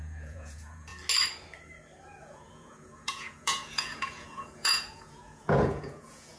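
Metal teaspoon clinking against a white ceramic bowl as cream is stirred: a string of sharp, uneven clinks, then one louder knock near the end.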